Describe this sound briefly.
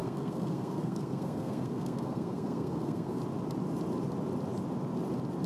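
Steady cabin noise inside an Airbus A340-300 on approach with flaps extended: an even, unbroken rush of airflow and engine noise with no distinct events.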